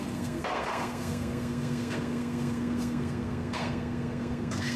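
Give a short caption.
Kitchen work sounds: metal utensils and pans clinking and knocking over a steady hum.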